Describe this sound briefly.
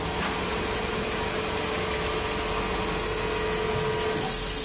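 Automatic powder bagging machine running: a steady mechanical hum with an air-like hiss from the auger filler and dust-suction system.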